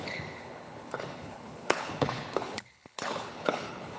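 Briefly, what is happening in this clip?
Badminton singles rally: a series of sharp racket-on-shuttlecock hits, with court shoes squeaking briefly on the floor and footfalls in a large hall.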